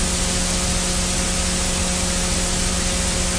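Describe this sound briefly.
Steady hiss with a low electrical hum and nothing else on the track: the bare noise floor of an old video recording.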